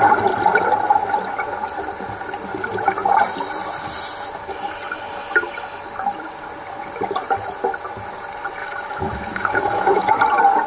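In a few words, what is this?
scuba bubbles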